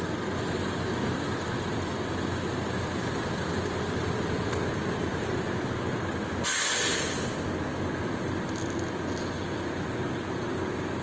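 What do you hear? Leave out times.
Forklift engine running steadily as the forklift drives and turns.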